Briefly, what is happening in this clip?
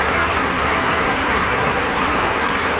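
Steady cabin noise of an Airbus A319 in flight: an even rushing hiss of airflow and engines with a low hum beneath.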